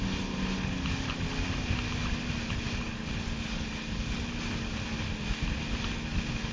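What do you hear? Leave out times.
Wakeboard boat's engine running steadily at speed while towing a tube, its drone wavering slightly in pitch, under heavy wind buffeting on the microphone and the rush of the wake.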